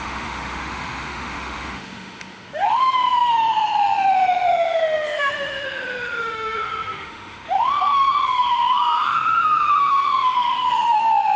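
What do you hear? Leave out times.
Fire engine's diesel engine running steadily as the pumper pulls away.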